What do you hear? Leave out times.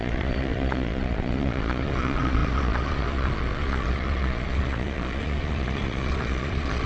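City street traffic: motor vehicle engines running and passing steadily.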